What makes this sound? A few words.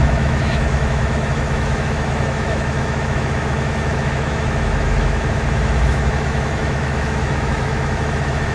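concrete pump truck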